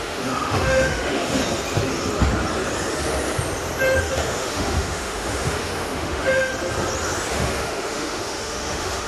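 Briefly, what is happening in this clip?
Radio-controlled electric trucks racing on an indoor carpet track: a steady whine of motors and tyres echoing around the hall.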